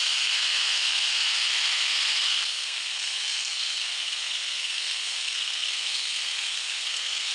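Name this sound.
hiss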